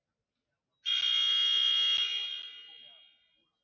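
Gym scoreboard buzzer sounding once about half a second in: a loud, steady, high tone held for about a second, then dying away over the next second and a half. It marks the end of the break between quarters, calling the teams back onto the court.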